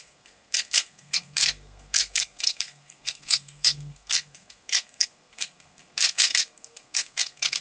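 3x3 speed cube being turned by hand, its layers clicking and clacking in a quick, irregular series of sharp snaps, about two to three a second.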